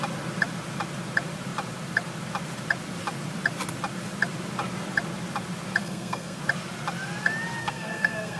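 Car's turn-signal relay clicking in a steady tick-tock, about two clicks a second alternating louder and softer, over a low steady hum inside the car. Near the end a faint tone rises and then holds.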